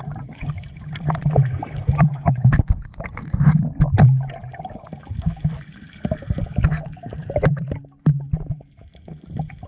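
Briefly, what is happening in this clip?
Underwater sound just below the sea surface: water gurgling and sloshing, with many sharp crackling clicks and a steady low drone, and stretches of hissy bubbling.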